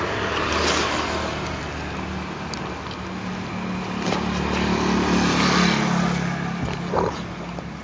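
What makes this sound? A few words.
road traffic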